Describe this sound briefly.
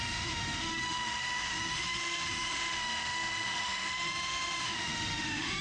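A GEPRC Cinelog 35 cinewhoop's brushless motors and ducted propellers whining steadily in smooth, low cruising flight.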